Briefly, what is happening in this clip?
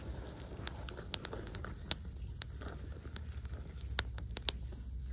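Small fire of dry grass and twigs crackling, with sharp, irregular pops over a steady low rumble.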